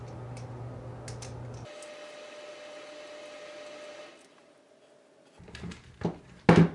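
A faint steady hum and whine, then near the end several sharp clicks and taps as small plastic and metal model-kit parts, screws and spacers, are handled.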